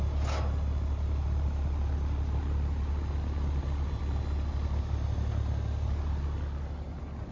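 Outdoor air-conditioning condenser unit running, its compressor and fan making a steady low hum with the rush of air through the coil. A brief sharp noise comes about half a second in.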